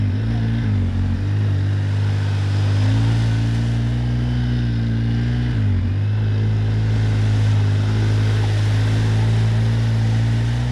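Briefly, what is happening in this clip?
Quad (ATV) engine running under throttle along a trail.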